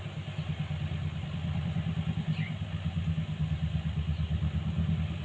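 A motor running steadily with a fast low throb, with a faint short bird chirp about two and a half seconds in.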